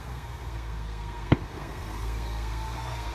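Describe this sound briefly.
Fireworks bursting.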